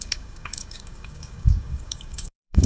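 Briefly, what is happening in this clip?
Scattered faint crackling from burning rubbish over a low wind rumble on the microphone.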